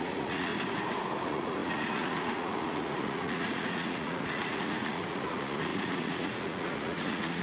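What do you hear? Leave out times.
Freight train of boxcars and tank cars rolling past with a steady rumble and a regular clacking of wheels over the rail joints.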